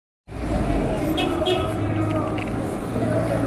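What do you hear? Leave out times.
Street ambience: voices of passers-by and a motor vehicle engine running.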